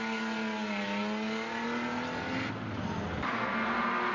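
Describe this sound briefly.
A tuned car's engine revs hard with its tyres spinning and squealing, the revs swinging up and down, cut through with many sharp cracks.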